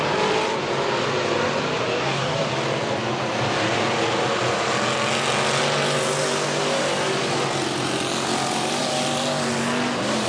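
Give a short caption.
Several dirt track race cars' engines running around the oval, the sound swelling each time cars pass close by on the front stretch.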